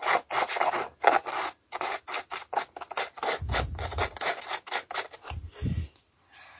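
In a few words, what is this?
scratching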